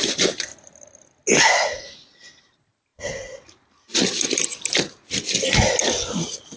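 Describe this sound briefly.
Irregular crunchy rustling and slapping bursts of a freshly caught carp thrashing while being handled at the bank, with hands and clothing rustling against it.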